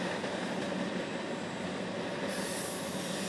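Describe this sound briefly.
Covered hopper cars of a CSX phosphate train rolling past on the rails with a steady rumble and clatter.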